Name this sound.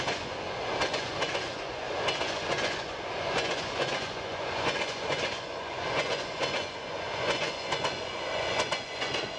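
passenger train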